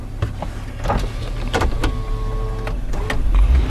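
Car running, heard from inside the cabin as a steady low rumble, with a few light clicks and knocks. A brief steady whine sounds about one and a half seconds in.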